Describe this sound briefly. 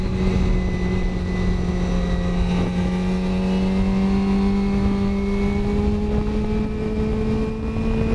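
Honda CBR400RR inline-four motorcycle engine running at steady cruising revs, heard from the rider's helmet.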